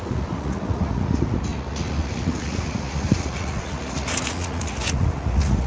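Wind buffeting an outdoor microphone: a steady low rumble, with a few short rustles about three and a half to four and a half seconds in.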